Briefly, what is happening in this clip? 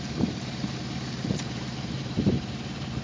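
Sadler 26 sailing yacht's engine running steadily while motoring.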